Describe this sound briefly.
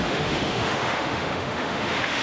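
Sea surf washing up and back over a shingle beach below a concrete sea wall, a steady loud rush of water, with wind buffeting the microphone.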